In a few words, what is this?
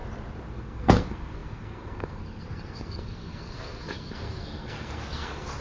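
car door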